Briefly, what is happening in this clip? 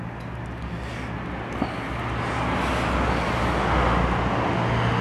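A road vehicle passing by.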